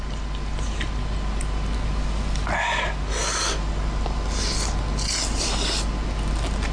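Close-miked eating sounds as a handful of rice noodles with papaya salad is lifted by hand and taken into the mouth: short bursts of breathy slurping and mouth noise, about two and a half seconds in and again around four and a half to five and a half seconds in, over a steady low hum.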